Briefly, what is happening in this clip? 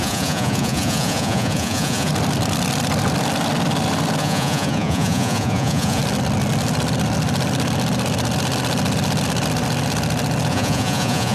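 Multi-engine unlimited modified pulling tractor under full power down the track.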